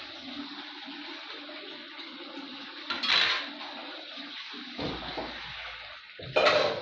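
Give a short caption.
Hilsa fish curry simmering in a wok on a gas burner: a steady bubbling hiss.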